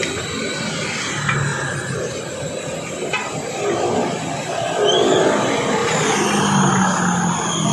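Steady street traffic with a vehicle engine hum that gets louder about four and a half seconds in, and a couple of light metallic clicks.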